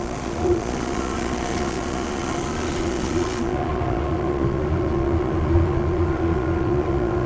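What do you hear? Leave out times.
Band saw running as a thick hickory slab is fed through the blade, over a steady machine hum.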